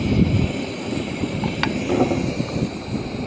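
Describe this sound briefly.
Camp stove burner running steadily under a pan of toasting bread.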